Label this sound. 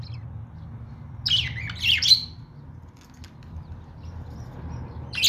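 budgerigar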